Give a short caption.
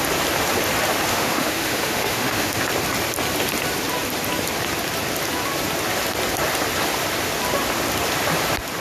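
Steady rain falling.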